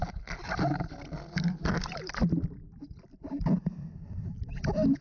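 Seawater sloshing and splashing around a camera that dips in and out of the surface, with gurgling as water washes over it, in irregular bursts.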